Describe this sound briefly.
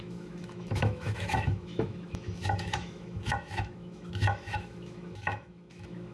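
Kitchen knife chopping red bell pepper on a wooden cutting board.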